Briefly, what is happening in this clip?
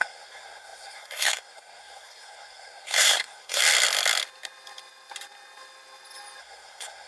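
Vintage Singer sewing machine stitching in short bursts.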